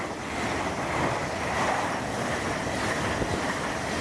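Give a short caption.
Express passenger trains passing close at speed, one after another: the steady rushing noise of wheels on rail and air, with scattered sharp clicks.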